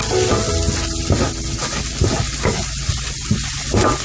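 Chopped onions, ginger-garlic and curry leaves frying in oil in a steel pan, sizzling steadily. A stirring utensil scrapes and knocks against the metal pan, giving scattered clicks.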